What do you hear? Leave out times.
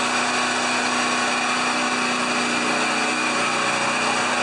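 John Deere LX178 riding mower's liquid-cooled twin-cylinder engine running steadily during a warm-up after an antifreeze change.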